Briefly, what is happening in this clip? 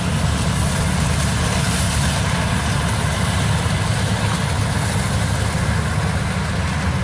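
Kubota rice combine harvester's diesel engine running steadily under load while the machine cuts and threshes rice, with a constant rushing of the cutting and threshing gear over the engine note.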